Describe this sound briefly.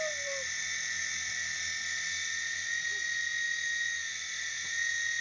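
Small electric motor and spinning rotor of a toy RC helicopter running, a steady high whine over a low fluttering beat of the blades.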